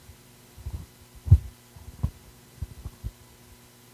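About six short, low thuds at uneven spacing, the loudest about one and a half seconds in, over a faint steady electrical hum.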